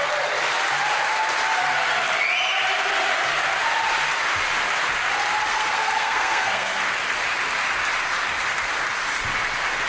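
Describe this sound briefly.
Audience in a concert hall applauding.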